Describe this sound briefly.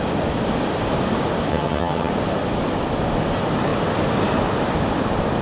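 Ocean surf breaking and washing up the beach, a steady rush throughout.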